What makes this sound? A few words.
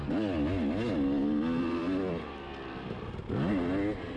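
dirt bike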